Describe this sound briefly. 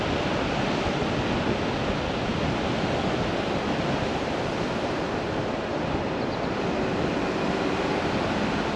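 Steady tyre and wind noise of a car driving.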